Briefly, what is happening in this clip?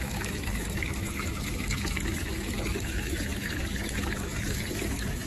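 Water pouring in a thin stream from a spout into a plastic tub of water, a steady trickle and splash.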